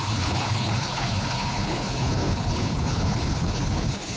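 Intercity coach's diesel engine running as the bus drives slowly past close by and moves off, a steady low rumble.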